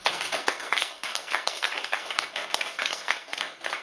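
Small audience clapping: dense, quick handclaps that start abruptly as a poem ends.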